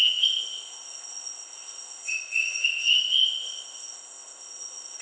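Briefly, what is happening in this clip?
Square-tailed drongo-cuckoo (Surniculus lugubris) calling.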